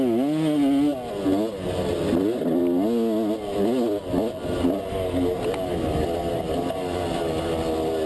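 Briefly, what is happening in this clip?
Honda CR250 single-cylinder two-stroke motocross engine heard from on the bike, revving hard and dropping back over and over with throttle and gear changes as it is ridden flat out.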